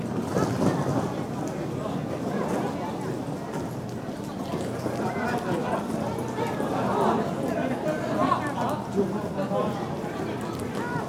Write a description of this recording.
dense travel movements on a platform of the main railway station - luggage transporter within people that rush to the train with their trolleys, international cityscapes - topographic field recordings and social ambiences